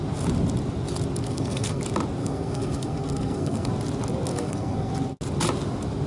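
Plastic bait sachets crinkling as they are handled and snipped open with scissors, with a few sharp clicks of the blades.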